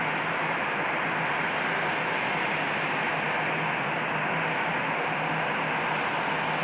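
Steady, even roar of a distant Boeing 737-800's jet engines, with a low constant hum underneath.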